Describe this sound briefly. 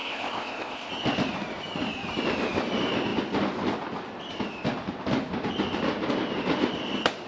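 Fireworks going off over a city: frequent overlapping bangs and crackling. A steady run of short, high-pitched whistles, each falling in pitch, continues through the whole stretch.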